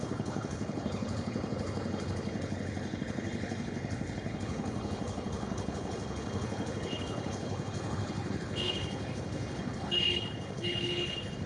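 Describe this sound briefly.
A vehicle engine running steadily close by, a low, evenly pulsing hum.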